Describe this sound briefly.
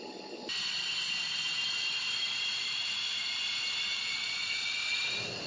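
Fighter jet engines in several cut-together clips.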